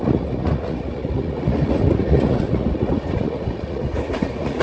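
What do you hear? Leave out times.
Moving passenger train of the 12009 Shatabdi Express heard from an open coach door: steady running noise of wheels on rail with wind rushing past.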